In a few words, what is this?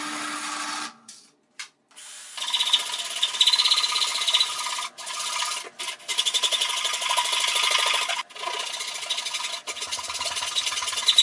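hand saw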